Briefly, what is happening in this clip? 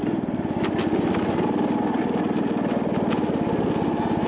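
Small engine running steadily with a rapid, even putter.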